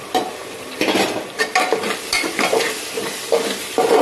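Chopped tomatoes dropped into hot oil and masala in an aluminium pressure cooker, sizzling, then stirred with a spatula that knocks and scrapes irregularly against the pot, loudest near the end.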